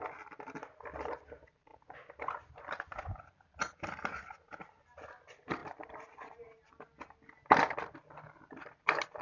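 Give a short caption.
Plastic action-camera accessories and their packaging being handled and rummaged through: irregular rustling and light clicking, with a few sharper clacks of plastic parts knocking together.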